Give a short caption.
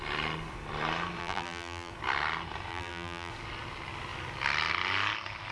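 Small 4x4's engine revving hard in repeated surges as it spins its wheels and plows through deep powder snow, driven near the rev limiter.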